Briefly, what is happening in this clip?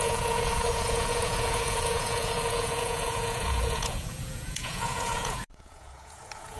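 Cheap toy remote-control speedboat's small electric motor and propeller running at speed, a steady high whine over a hiss of water, sinking slightly in pitch.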